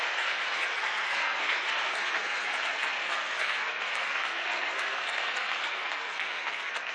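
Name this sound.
applause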